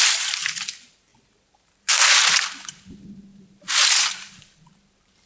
Sound effects > Natural elements and explosions
brushing leaves with foot
Brushing leaves using foot
leaves, forest, brushing